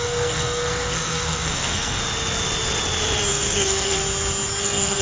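Dremel rotary tool with a cutoff wheel running at high speed, cutting through a copper heat pipe: a steady high whine over a grinding hiss, its pitch sagging slightly partway through.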